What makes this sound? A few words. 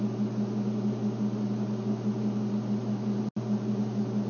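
hum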